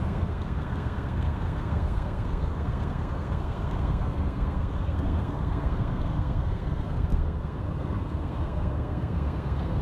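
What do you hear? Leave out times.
Steady low rumble of idling outboard boat engines, mixed with wind on the microphone.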